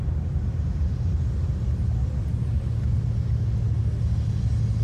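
Low, steady rumble with a humming tone that grows stronger near the end.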